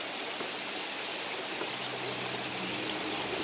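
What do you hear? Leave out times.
A creek and waterfall rushing steadily. A few short knocks sound over it.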